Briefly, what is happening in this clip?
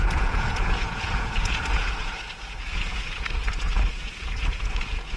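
Mountain bike riding a rocky dirt trail: tyres crunching on gravel and the bike rattling and knocking over bumps, over a steady high hiss.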